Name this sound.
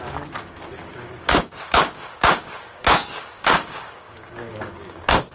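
pistol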